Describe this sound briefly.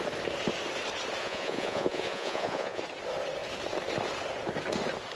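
Cross-country skis and poles scraping and crackling steadily over hard, crusty snow.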